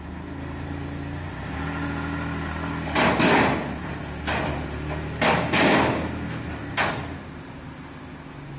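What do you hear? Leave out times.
Motor vehicle engines running while a sedan is driven up the ramp onto the top deck of a car-carrier trailer, giving a steady low hum.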